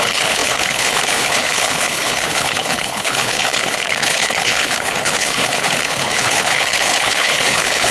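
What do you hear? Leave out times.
Bicycle coasting fast down a gravel road: continuous crunching of tyres over loose gravel mixed with rapid rattling and clicking, heard through a camera mounted on the bike's seatpost.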